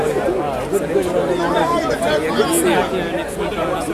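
Several men talking at once in a small outdoor crowd, their overlapping voices blurring so that no single speaker stands out.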